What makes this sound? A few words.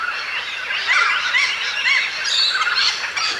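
birds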